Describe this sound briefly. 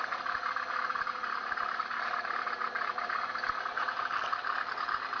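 ParkZone Bf 109G RC model plane's electric motor and propeller running steadily on the ground, a constant whirring buzz.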